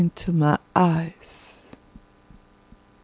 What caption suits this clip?
Sound effects > Human sounds and actions
ONLY VOICE-Everything will be okay - second recording
for totally free.
american, english, female, girl, help, prompt, speak, talk, vocal, woman